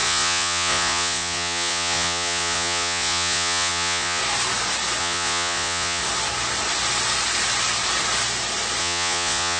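Ground taco meat sizzling in a pot on an electric stove, a steady hiss as its juices cook off.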